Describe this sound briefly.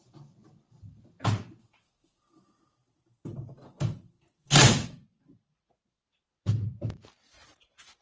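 A pin nail gun firing into a wooden cornice moulding.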